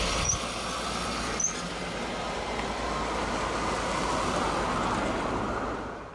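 Road traffic: a truck and cars driving past, a steady rush of engines and tyres, with two short high chirps about a half and one and a half seconds in. The sound fades out near the end.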